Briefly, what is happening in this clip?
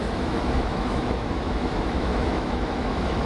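81-740 Rusich metro train running at speed between stations, heard from inside the car: a steady, loud rumble of wheels on rail with a few faint clicks.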